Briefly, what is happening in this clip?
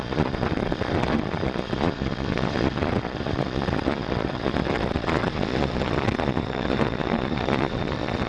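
Honda VFR800's V4 engine running at steady cruising speed, with loud wind rush over the bike-mounted camera's microphone. The sound is an even, unbroken rushing drone with a faint steady whine on top.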